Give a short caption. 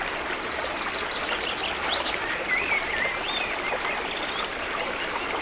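Steady rushing of a mountain creek.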